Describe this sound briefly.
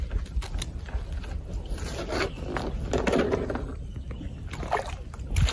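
Footsteps in soft wet mud: a few irregular steps.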